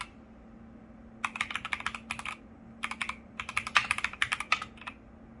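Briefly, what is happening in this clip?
Typing on a custom-built KBD75 V3.1 75% mechanical keyboard.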